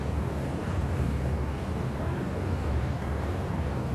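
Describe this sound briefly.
Steady, loud machine noise.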